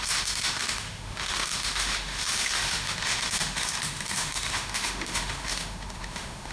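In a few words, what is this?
plastic bag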